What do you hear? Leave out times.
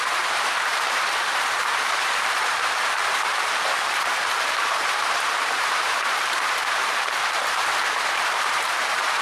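Gentle rain falling steadily: a dense, even patter of many small drops.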